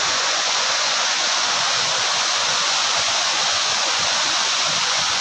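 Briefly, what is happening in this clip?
Mountain stream rushing over rocks: a steady, even rush of water.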